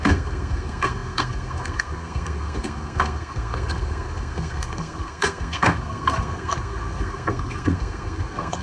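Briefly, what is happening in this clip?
Irregular sharp clicks and taps of a small screwdriver prying at the plastic housing of a laptop cooler.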